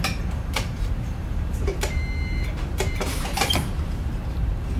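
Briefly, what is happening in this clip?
Heat-sealing unit of a wetsuit seam machine running with a steady low hum as it melts the fray-prone thread ends of a stitched neoprene seam. Scattered clicks come from the machine and the handled suit.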